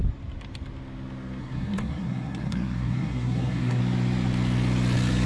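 A motor vehicle coming up from behind on the road. Its engine hum holds a steady pitch and grows louder and louder, with tyre noise rising as it closes in.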